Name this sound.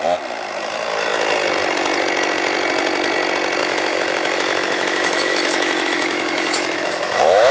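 chainsaw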